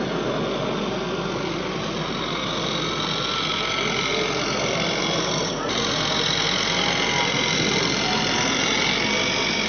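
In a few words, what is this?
RC bulldozer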